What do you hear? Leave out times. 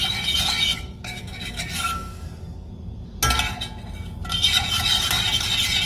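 Small wire whisk scraping and clinking against a stainless steel saucepan, stirring a simmering milk-and-flour sauce base. Two bouts of brisk whisking.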